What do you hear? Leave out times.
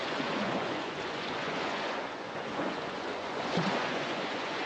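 Small waves on a lake lapping and breaking against a stony shore.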